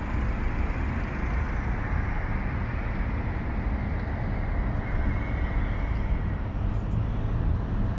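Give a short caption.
Road traffic with a steady low engine hum.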